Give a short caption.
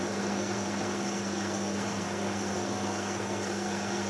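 Beko Excellence WMB81445L washing machine in the heating stage of a 60 °C cotton wash, its drum tumbling the load with a steady hum.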